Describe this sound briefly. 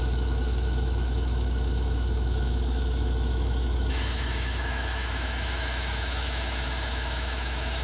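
Truck-mounted borewell drilling rig running, its engine a steady low drone.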